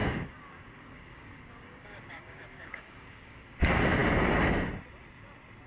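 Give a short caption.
Hot-air balloon's propane burner firing overhead in three loud blasts.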